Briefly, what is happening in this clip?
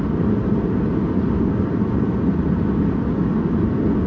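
Propane gas forge burner running with a steady rushing noise while the iron heats.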